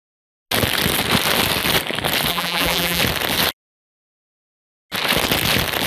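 Dense crackling, crinkling noise in two stretches of about three seconds each, with dead silence between.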